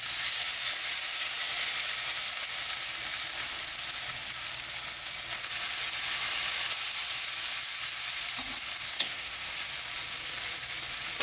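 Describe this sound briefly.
Shredded pumpkin pancake batter frying in plenty of hot oil in a nonstick pan.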